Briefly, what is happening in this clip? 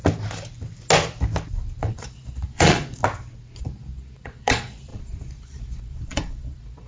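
Plastic bottom cover of a Dell G15 laptop being laid on and pressed down into place: a string of sharp clicks and knocks with smaller ticks between.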